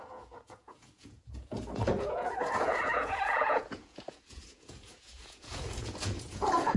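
Young hens pecking crushed eggshells from a hand, with light pecking taps, a paper towel crinkling and soft clucking. A sharp knock comes near the end.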